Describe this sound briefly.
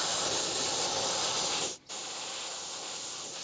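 Gravity-feed airbrush spraying paint, a steady hiss of air.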